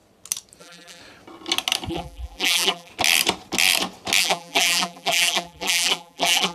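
Socket ratchet wrench worked back and forth on a mower handlebar bolt: a few faint clicks, then about eight quick ratcheting strokes, roughly two a second.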